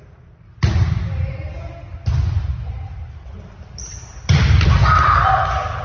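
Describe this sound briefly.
Volleyball being struck during a rally.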